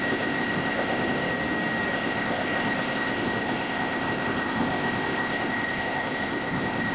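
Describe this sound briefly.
Electric inflator blower running steadily, filling an inflatable bouncer with air: a steady rush of air with a steady high-pitched whine.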